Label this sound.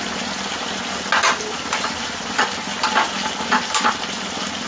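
stirring spoon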